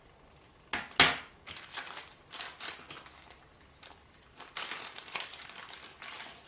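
A sharp click about half a second in, then irregular crinkling and rustling of clear plastic packaging as small carbon-brush parts of a sewing-machine motor are handled.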